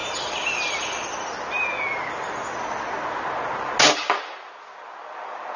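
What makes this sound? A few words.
air rifle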